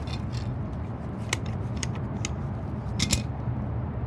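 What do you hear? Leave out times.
Light clicking and scraping from tools and parts being handled.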